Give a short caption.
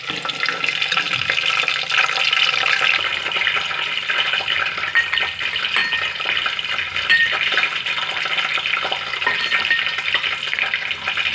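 Whole garam masala spices frying in hot oil in a pressure cooker, with a steel ladle knocking and scraping against the pot as they are stirred.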